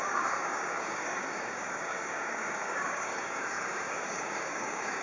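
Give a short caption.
Steady outdoor background noise.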